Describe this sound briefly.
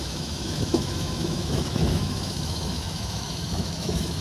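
Car engine running with road noise, heard from inside the moving car.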